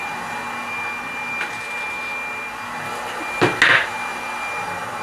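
Steady background hum with a thin high whine, broken a little under four seconds in by a sharp double clack.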